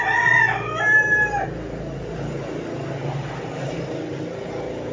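A rooster crowing once, a call of about one and a half seconds in two parts ending on a held high note, followed by a steady low hum.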